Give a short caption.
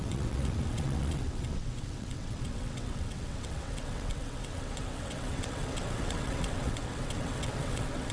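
A car engine and tyre noise running steadily, heard from inside the cabin of a moving car.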